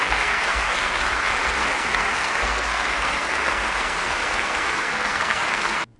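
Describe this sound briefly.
Concert audience applauding.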